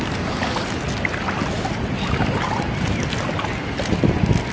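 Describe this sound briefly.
Wind blowing on a phone's microphone over a steady noisy background, with uneven louder gusts and handling noise at times.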